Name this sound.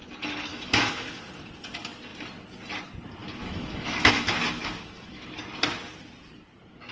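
backhoe loader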